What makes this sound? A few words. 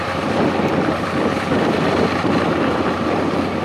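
excavator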